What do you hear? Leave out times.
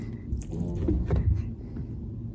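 Cat biting and chewing a crunchy dragonfly.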